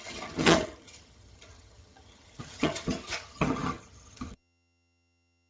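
Knocks and rubbing of a sheet-metal tube and a vacuum-cleaner motor being handled on a wooden workbench, with one loud clunk about half a second in and a run of smaller clunks later. The sound cuts to dead silence about four and a half seconds in.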